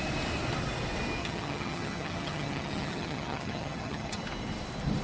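Hong Kong double-decker electric tram running, heard from inside on the upper deck: a steady rumble of its steel wheels on the rails, with a few sharp clicks.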